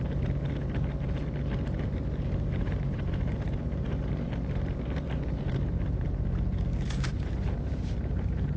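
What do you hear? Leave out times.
Jet ski engine running steadily at low idle-speed revs as the craft moves slowly through the water.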